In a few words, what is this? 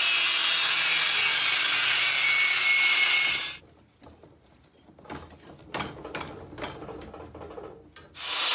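angle grinder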